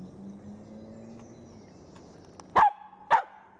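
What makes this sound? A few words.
bark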